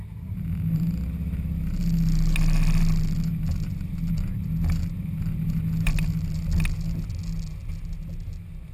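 Subaru WRX STI's turbocharged 2.5-litre flat-four engine running at low speed as the car creeps forward. It swells in loudness about two and a half seconds in, then settles back. A few sharp ticks fall in the middle.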